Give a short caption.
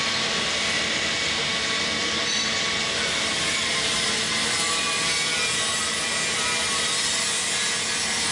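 Steady machinery noise in a factory hall.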